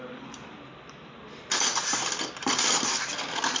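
Small plastic toy-train accessory pieces rattling and clicking as they are handled, a quick run of light clicks starting a little before halfway and lasting about two seconds.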